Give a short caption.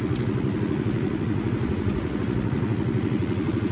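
Steady mechanical drone of an engine or motor running at an even speed, with a fast, even pulse.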